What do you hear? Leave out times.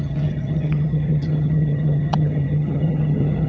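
Tram running along the street, heard from inside the car: a steady low hum and rumble that grows louder over the stretch, with a faint thin whine rising slowly in pitch.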